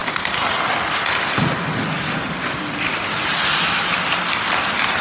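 Hockey skate blades scraping and carving on rink ice, with several sharp clacks of stick and puck, a quick cluster right at the start and more around a second in.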